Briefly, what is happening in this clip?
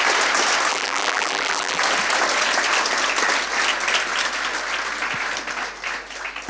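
Audience applauding.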